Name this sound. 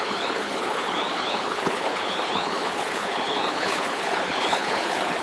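stream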